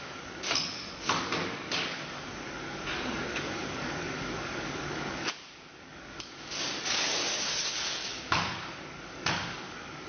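Aluminium snap-frame poster frame being closed: the hinged edge profiles give a series of sharp snaps, about seven or eight spread out. A little past halfway comes a longer rustle from the clear plastic cover sheet being pressed flat.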